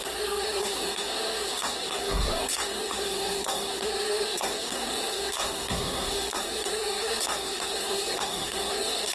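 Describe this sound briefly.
TIG welding arc on a thin metal plate.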